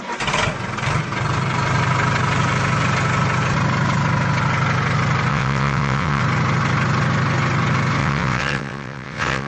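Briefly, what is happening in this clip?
A motor running with a steady low drone.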